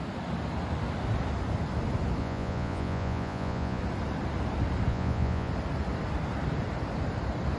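Steady rush of water from an overflowing dam spillway and the white water churning through the river below it, with wind buffeting the microphone.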